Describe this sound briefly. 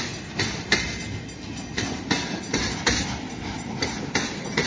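Empty railway tank cars rolling past close by, their wheels clacking in quick runs of sharp clicks over a steady low rumble.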